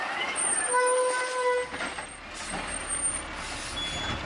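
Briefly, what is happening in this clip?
Garbage truck at work.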